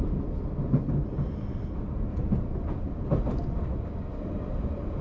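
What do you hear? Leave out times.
Interior running noise of a JR Kyushu 813 series electric train.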